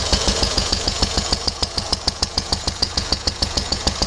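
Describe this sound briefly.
Lister D single-cylinder stationary engine running steadily, its firing strokes a regular, even beat.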